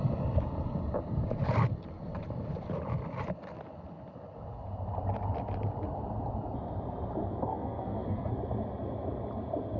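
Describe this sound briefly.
Underwater sound picked up by a GoPro on a swimming snapping turtle's shell: a dull, steady rumble of water against the camera housing.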